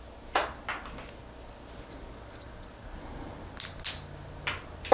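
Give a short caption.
3D-printed plastic tree supports being snapped and picked off a small printed figure by hand: irregular sharp cracks and clicks.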